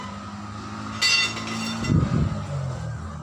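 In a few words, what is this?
hammer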